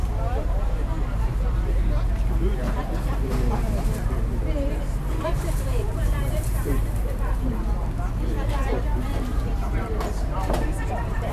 weekly market - Köln, weekly market
friday market near "Apostelnkirche", may 30, 2008. - project: "hasenbrot - a private sound diary"